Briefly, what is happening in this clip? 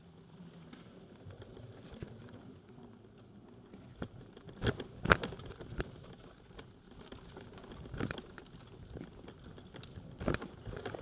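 Bicycle rolling along a rough towpath inside a brick tunnel: a low rumble of tyres on grit, broken by irregular sharp knocks and rattles as it jolts over the uneven surface.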